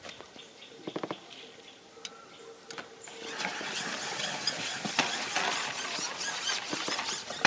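Long carbon fishing pole being handled and pushed back out over its rests: a dense run of rattling and rubbing that starts about three and a half seconds in, after a quick burst of clicks about a second in.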